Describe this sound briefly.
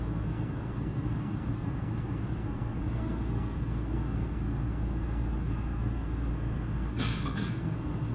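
Steady low hum of a stationary Hankyu electric train, its onboard equipment running while it stands still.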